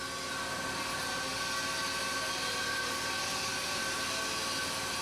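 Steady factory-floor machinery noise: an even hiss with several steady tones held under it, growing a little louder in the first second.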